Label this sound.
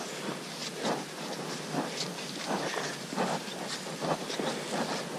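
footsteps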